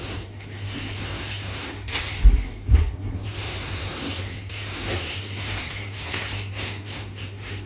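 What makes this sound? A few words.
spray paint can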